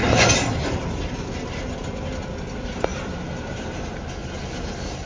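Freight cars being switched: a loud clanking crash about half a second in as the cars bump together, then a steady low rumble from the train, with one sharp metallic click about three seconds in.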